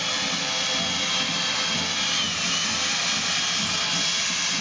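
Stihl chainsaw running at high speed while carving a block of ice, a steady high whine that sags briefly as the chain bites, about two and a half seconds in and again near the end.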